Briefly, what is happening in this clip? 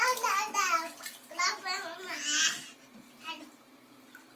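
Young child's high voice babbling in a bathtub in two spells.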